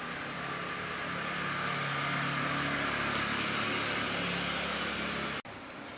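A motor running steadily with a low hum and hiss, growing a little louder, then cut off abruptly about five seconds in.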